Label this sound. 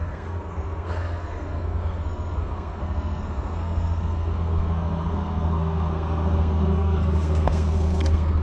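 engine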